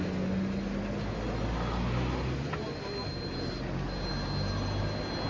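Road traffic: a motor vehicle's engine running close by, low and steady. A thin, high, steady tone joins it from about two and a half seconds in.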